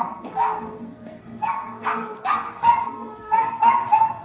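Dog barking repeatedly, about ten short barks: two, a pause of about a second, then a quicker run of eight.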